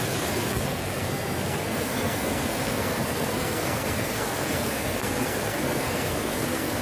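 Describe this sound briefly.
Shallow rocky river rushing over and around boulders in small white-water rapids: a steady, unbroken rushing of water.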